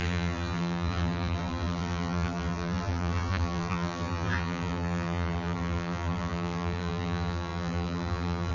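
ZPMC quayside container crane running with a steady mechanical hum as it hoists a shipping container off a truck trailer. A short hiss comes right at the start, and a few faint clicks about three and a half seconds in.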